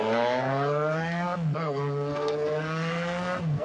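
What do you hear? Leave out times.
Yamaha MT-09's three-cylinder engine accelerating.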